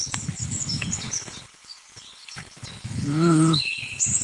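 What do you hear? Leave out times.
Birds chirping and twittering in the trees, many short quick high chirps and trills, over a soft rustle of breeze in the leaves.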